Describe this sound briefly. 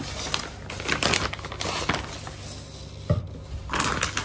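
A cardboard parcel being unpacked: tape tearing and packing paper and plastic crinkling and rustling, with scattered knocks.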